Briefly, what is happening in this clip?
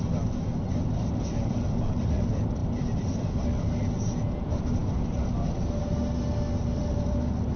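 Road noise inside a car cabin at motorway speed: a loud, steady low rumble of tyres and engine.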